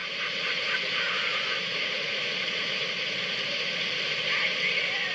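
Oil gushing from a newly struck well: a steady rushing hiss, with faint shouts under it.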